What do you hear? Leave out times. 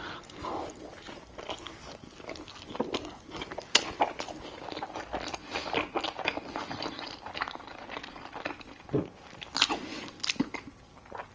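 A person biting into and chewing a cheeseburger close to a clip-on microphone: wet mouth sounds broken by irregular sharp clicks.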